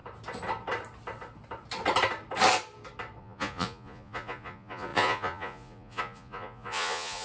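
Metal parts and hand tools being handled: a run of clinks, knocks and rattles, the loudest about two seconds in, then a brief rushing, scraping noise near the end.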